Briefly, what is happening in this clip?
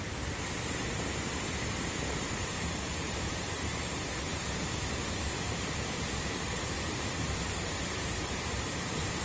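Fast passenger ferry running at speed: a steady, loud drone of its engines mixed with water rushing past the hull and wake. The noise holds even throughout, with no breaks.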